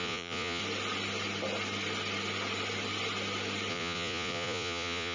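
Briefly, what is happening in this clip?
Indesit IWUC 40851 front-loading washing machine in its wash phase.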